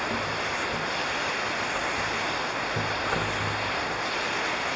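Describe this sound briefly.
Steady rushing of a waterfall below.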